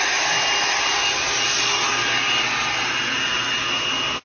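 GEM Pro hot air brush (a round-brush blow dryer) running: a steady rush of air with a thin high motor whine. The sound cuts off suddenly near the end.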